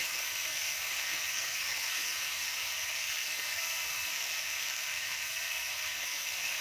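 Marinated chicken sizzling steadily in a ridged grill pan over a wood fire, with a single faint click near the end.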